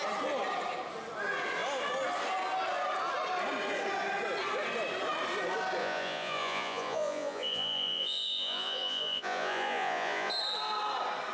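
Spectators' voices and chatter in a gymnasium during a wrestling bout. About two-thirds of the way through, a steady high-pitched signal tone sounds for about two seconds.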